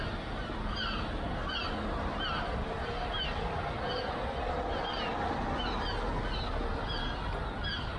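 Several birds calling: many short, downward-sliding cries that repeat irregularly and overlap, over a steady low background hum.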